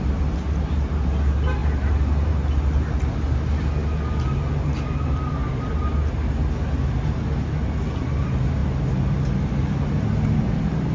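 Steady low noise of road traffic passing by, with no sharp or distinct events.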